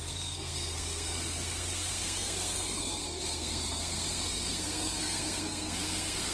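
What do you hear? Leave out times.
Caterpillar D7G crawler bulldozer's six-cylinder diesel engine running hard under load as the dozer pushes brush with its blade.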